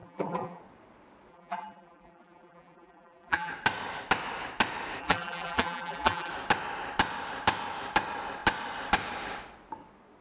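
Mallet knocking a dovetailed drawer joint together, maple side onto walnut front. A couple of single taps come first, then a steady run of about two blows a second for some six seconds, with the wood ringing between blows.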